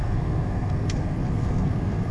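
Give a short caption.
Car cabin road noise: a steady low rumble of tyres and engine at highway speed.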